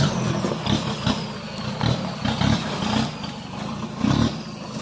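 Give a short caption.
Lifted Nissan Big-M pickup's engine revving in repeated surges as the truck climbs a steep dirt trail.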